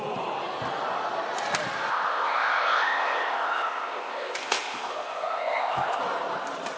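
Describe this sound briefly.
Badminton rally: sharp knocks of rackets hitting the shuttlecock.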